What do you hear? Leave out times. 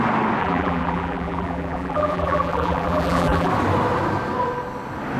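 Road traffic: cars driving past on a street.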